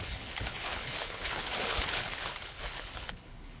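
Footsteps crunching through dry leaves and brush on a forest path, with many small crackles of twigs and leaves, cutting off suddenly a little over three seconds in.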